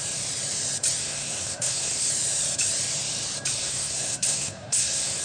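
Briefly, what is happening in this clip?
DeVilbiss SRi Pro Lite S spray gun atomising water-based leather paint: a steady hiss of air and paint, cut by about five short pauses as the trigger is let off.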